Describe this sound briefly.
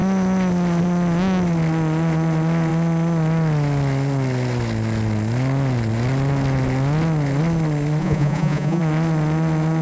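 Quadcopter's four A2212 1000Kv brushless motors spinning 1045 propellers in flight, heard through a camera bolted directly to the frame: a loud, steady buzzing whine whose pitch wavers up and down with the throttle.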